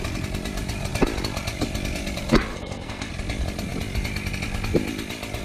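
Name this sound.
chainsaw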